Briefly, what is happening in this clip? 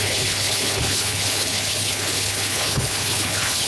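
Cold tap water pouring steadily onto cooked noodles in a plastic colander in a stainless-steel sink, with hands turning the noodles under the stream.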